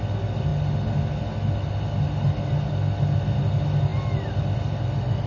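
A steady low hum, with two faint short high chirps in the second half.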